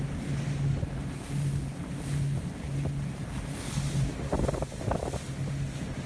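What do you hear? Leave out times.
Motorboat engine running under way, a steady hum under heavy wind buffeting on the microphone and splashes of water against the boat.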